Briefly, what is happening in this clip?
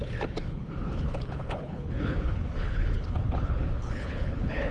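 Wind rushing over the microphone of a camera on a moving road bike, with tyre noise on concrete and scattered sharp clicks and knocks from the bike rolling over the pavement.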